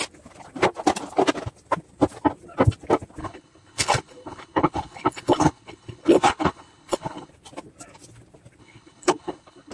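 Irregular knocks and clatters of long metal gate-frame tubes being set down and shifted on a wooden worktable, the loudest knock about six and a half seconds in.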